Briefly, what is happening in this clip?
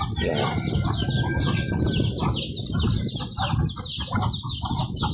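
Backyard chickens clucking and calling.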